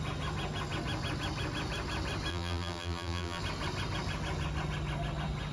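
CO2 laser engraving machine running with a rotary attachment: a steady low hum under a rapid, even ticking several times a second as the laser head sweeps back and forth engraving a bottle.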